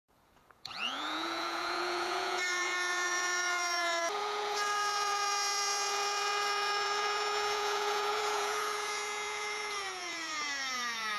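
Electric wood router starting up with a fast-rising high whine and cutting into a pine board. Its pitch sags slightly under the cut, then steps up about four seconds in and holds steady. It winds down in a long falling whine near the end as it is switched off.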